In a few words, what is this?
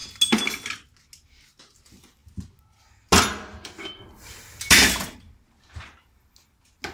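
hammer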